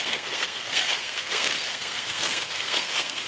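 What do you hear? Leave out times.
Rustling and crinkling of gear and a bag being handled on dry leaf litter.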